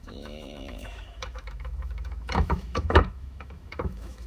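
An old brass radiator valve being unscrewed by hand in a bench vice: a brief wavering creak in the first second, then a run of sharp metallic clicks and knocks, the loudest about three seconds in, and one more click near the end.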